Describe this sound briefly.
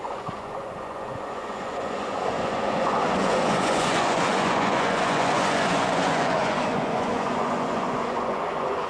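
High-speed trains passing close at line speed in separate shots: rushing wheel-on-rail and air noise.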